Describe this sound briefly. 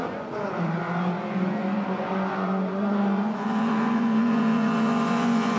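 Tuned 16-valve DOHC engine of a Volvo rally car driven hard on a tarmac stage, in several clips cut together. The engine revs climb and fall through the gears.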